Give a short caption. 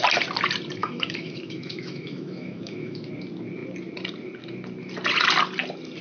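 Wet hands rubbing and turning a bar of Purbasari red antibacterial soap in shallow water: dripping, splashing and small wet slaps, with a few louder splashes.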